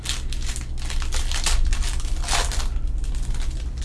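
Crinkling and rustling of trading-card packaging handled by hand: a run of short crackles, with the loudest crinkle about two and a half seconds in.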